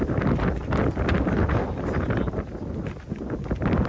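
Wind buffeting the microphone: a heavy, uneven rumble with gusty flutter.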